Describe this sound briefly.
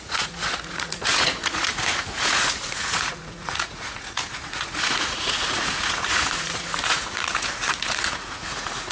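Brown paper bags rustling and crinkling as they are handled and shifted, with irregular sharp crackles of paper throughout.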